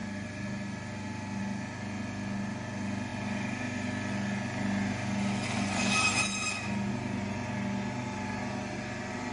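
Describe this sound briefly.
Electric meat band saw running with a steady motor hum while its blade cuts through a whole duck carcass.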